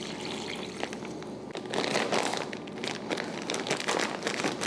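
Plastic zip-top freezer bag crinkling as it is handled and its zipper pressed shut, with irregular crackles that grow louder from about two seconds in.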